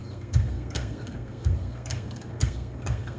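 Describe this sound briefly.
Wicked Edge guided knife sharpener worked by hand, 3-micron diamond lapping films on plastic holders stroked along a steel blade.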